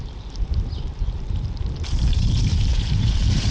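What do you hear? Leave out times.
Stuffed trout sizzling in hot fat in a cast-iron skillet over a campfire.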